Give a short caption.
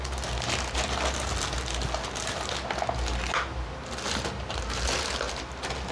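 Plastic courier pouch crinkling and rustling as it is handled and opened by hand, with several sharp snaps.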